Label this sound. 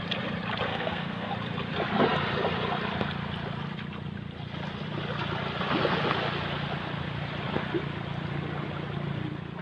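motor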